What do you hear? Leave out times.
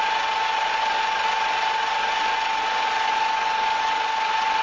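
Milling machine running with a steady high whine.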